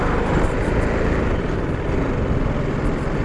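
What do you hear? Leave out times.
Sport motorcycle riding along at speed: the engine running under way beneath steady wind and road noise.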